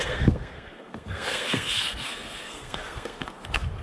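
Footsteps on paving and rustling handling noise close to the microphone, with scattered soft knocks and a short rush of hiss about halfway through.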